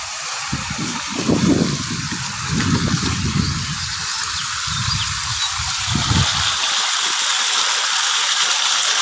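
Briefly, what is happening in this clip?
Water gushing steadily from a pipe outlet into a fine-mesh fishing net in a river.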